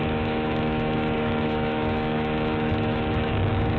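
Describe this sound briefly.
Onboard sound of a Swift DB4 Toyota Atlantic race car's 1.6-litre four-cylinder Toyota engine held at steady high revs under full throttle, its pitch creeping slowly upward, with wind and road noise.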